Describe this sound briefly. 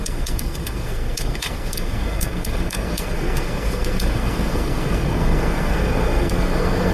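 A car passing close by.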